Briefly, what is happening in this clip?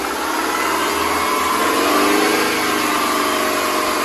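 A cold 2005 Subaru Impreza's 2.5-litre EJ25 flat-four engine idling with a fast, even knocking: piston slap, the pistons rocking against the cylinder walls while the engine is cold.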